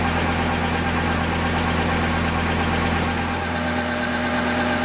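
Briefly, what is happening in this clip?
Kubota B7100 tractor's diesel engine running steadily at PTO speed, driving a NorthStar PTO generator under electrical load: a constant low drone with no change in speed.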